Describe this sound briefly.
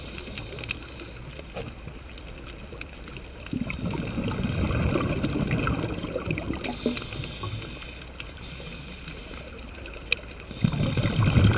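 Muffled underwater water noise heard through a camera housing just below the surface.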